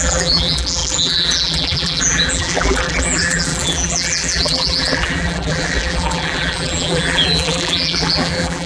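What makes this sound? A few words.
bird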